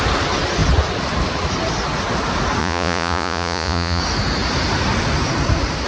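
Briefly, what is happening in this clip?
Steady outdoor street noise: a wash of traffic with wind rumbling unevenly on the microphone.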